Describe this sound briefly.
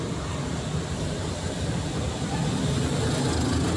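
Street traffic noise.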